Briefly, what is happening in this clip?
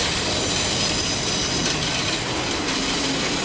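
Diesel railcar running at speed, heard from inside the carriage.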